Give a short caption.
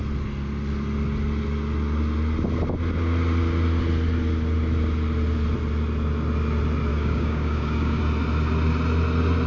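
Ventrac 4500Z compact tractor's engine running steadily while driving its KX480 front snowblower.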